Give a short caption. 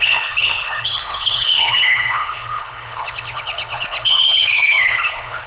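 Bald eagle calling.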